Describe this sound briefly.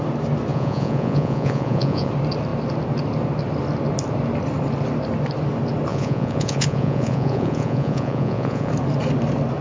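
Steady low room hum with scattered small clicks and taps.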